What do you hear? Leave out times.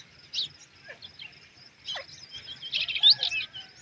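Partridges (teetar) calling.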